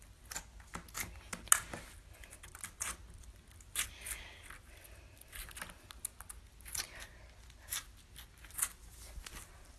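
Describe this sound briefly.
Slime being poked and pressed with fingers, trapped air popping out in sharp, irregular clicks and crackles.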